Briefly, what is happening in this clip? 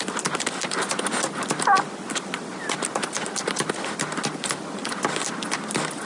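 Light, irregular clicks and taps of plastic-sleeved photocards being set down and shuffled into order on a binder page.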